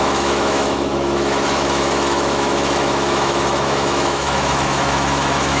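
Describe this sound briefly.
Thickness planer running with a laminated oak panel fed through it, the cutterhead planing the board.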